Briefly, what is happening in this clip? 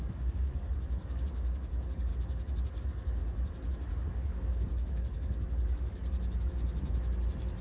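Stopped Union Pacific diesel-electric freight locomotives idling, a steady low rumble.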